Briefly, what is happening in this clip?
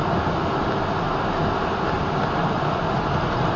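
Steady engine drone and tyre-on-road noise heard inside a semi-truck's cab cruising at highway speed.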